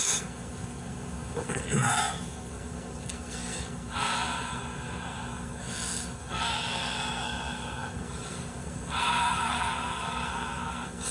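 A man huffing breath onto his eyeglass lenses to fog them for wiping: about four long breathy exhales of a second or two each, after a short sharp breath sound at the start and another about one and a half seconds in.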